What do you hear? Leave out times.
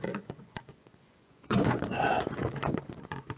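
Handling noise from fingers on the camera as it is being repositioned: scattered clicks and knocks.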